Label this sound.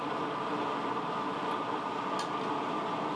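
hammer on anvil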